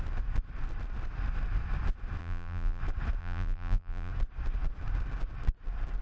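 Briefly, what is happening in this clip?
Steady wind rumble on a mountain biker's action-camera microphone while riding over grass and a dirt track, with frequent small knocks and rattles from the bike going over bumps.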